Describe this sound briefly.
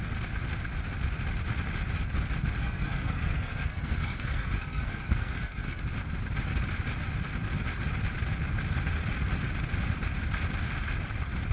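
Honda NC700X motorcycle cruising at a steady speed: the drone of its parallel-twin engine mixed with wind rushing over the microphone, holding even with no revving or gear changes.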